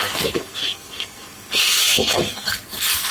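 Sheets of scrapbook paper being turned over and slid across one another, rustling in a few short swishes, the longest and loudest a little past the middle.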